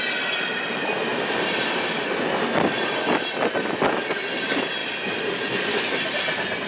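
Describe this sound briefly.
Freight cars of a long mixed freight train, tank cars and hopper cars, rolling past close by. The steel wheels clack over the rail joints, with a wavering high squeal from the wheels on the rail.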